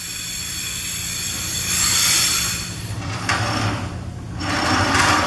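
Compressed air hissing in two long swells with a short lull between, over a steady low hum, typical of a pneumatic muscle hoist being pressurised and vented.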